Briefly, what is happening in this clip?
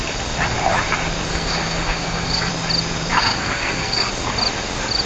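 Two dogs play-wrestling in grass, faint and distant.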